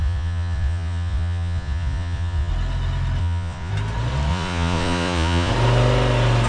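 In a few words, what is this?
car engine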